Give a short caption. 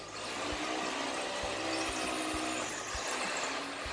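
Corded electric drill boring into concrete.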